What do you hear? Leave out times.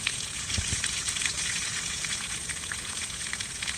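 A pond fountain's jet of water splattering onto the pond surface, a steady hiss of spray.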